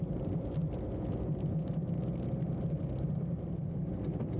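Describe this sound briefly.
Car's engine and tyres on a wet road, heard from inside the cabin as a steady low drone, with scattered raindrops ticking on the windscreen.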